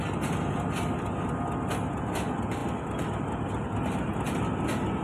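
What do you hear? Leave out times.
Passenger train coaches rolling past, their wheels clicking over rail joints at an irregular pace against a steady low rumble.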